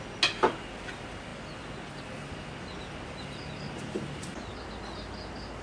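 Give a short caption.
Large knife cutting and peeling fresh bamboo shoots on a wooden table: a few short, sharp knocks and clicks, scattered and irregular, over a steady background hiss.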